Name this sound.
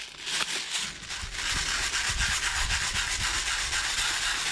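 rubbing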